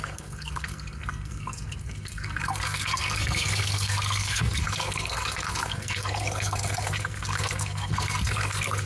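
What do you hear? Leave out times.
Water splashing and gurgling as a filter outlet's jet churns against a turtle pressed over it, with a steady low hum underneath.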